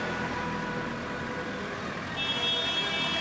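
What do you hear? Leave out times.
Car horns of a wedding convoy honking continuously as the cars pass, several horns at different pitches held long and overlapping.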